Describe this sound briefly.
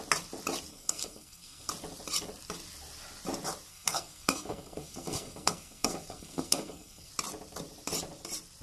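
Onions, tomatoes and spices frying in an aluminium kadai: sizzling while a steel spoon stirs and scrapes them, with many quick taps of the spoon on the pan.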